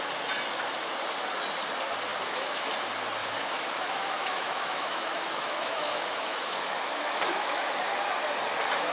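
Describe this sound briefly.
Torrential tropical rain pouring steadily, a dense even hiss.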